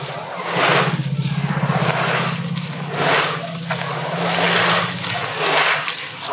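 Gloved hands squeezing and scraping a wet cement-and-sand mix in a plastic tub, a gritty squelching that swells and fades about once a second. A low steady hum underneath fades out about two-thirds of the way through.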